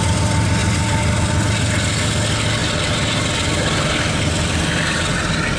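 Intermodal freight train's flatcars, loaded with highway trailers, rolling past on the rails in a steady rumble, heard from inside a car's cabin. A faint thin whine fades out about a second in.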